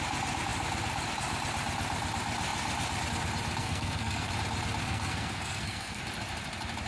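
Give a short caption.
Single-cylinder diesel engine of a compact 4WD rotary tiller tractor running steadily with a rapid, even pulse.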